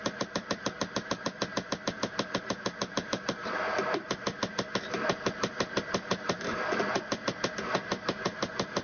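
Hand hammer striking red-hot steel held in tongs on a Peter Wright anvil: a fast, even run of blows, about six a second, each with a high ring, broken by brief pauses about three and a half and seven seconds in.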